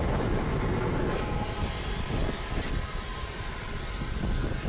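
Cargo tank vapour rushing out of a tanker's pressure-vacuum (PV) valve as its pressure side is lifted by hand: a loud, uneven rush, with one sharp click a little before the middle.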